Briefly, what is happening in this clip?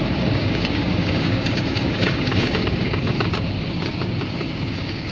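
Cab noise of a GAZelle camper van driving along a city street.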